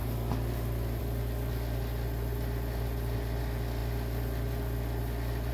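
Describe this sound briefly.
Steady low machine hum, unchanging throughout, with a few faint steady tones above it and a couple of small knocks.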